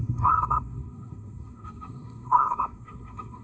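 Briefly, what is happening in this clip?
Zebra dove (perkutut) cooing.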